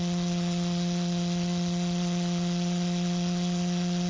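Propane-fuelled thermal-cracking pulse jet engine running at a steady pitch: an even, low buzzing hum.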